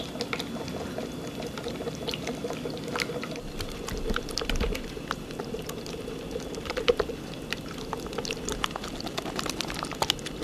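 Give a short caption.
Wire whisk beating a runny cream-and-mayonnaise dairy mix in a glass bowl.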